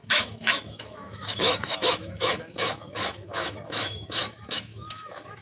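A steel hoof knife drawn in quick scraping strokes across a farrier's rasp, about three strokes a second, sharpening the blade.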